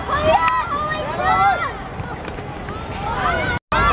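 High-pitched children's voices shouting and calling out across a football pitch during play. The sound cuts out briefly near the end.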